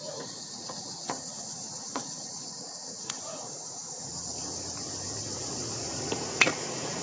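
Steady, high-pitched chorus of crickets or similar insects, with a few sharp clicks scattered through it. A low, steady hum joins about three and a half seconds in.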